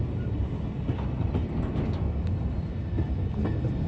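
Container freight train wagons rolling past, a steady low rumble with scattered sharp clicks and clanks from the wheels on the rails.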